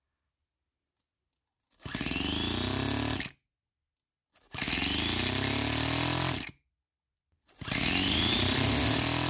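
Toyan four-stroke nitro RC engine spun up in three short bursts of about one and a half seconds each, rising in pitch as it spins up and then levelling off, each cut off sharply.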